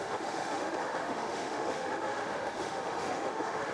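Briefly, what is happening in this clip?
Locomotive-hauled passenger train passing close over a level crossing, its wheels and coaches making a loud rushing clatter on the rails.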